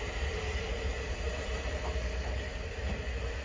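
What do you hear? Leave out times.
Busy street food stall ambience: a steady low rumble and hiss, with voices in the background and a few sharp metal clinks.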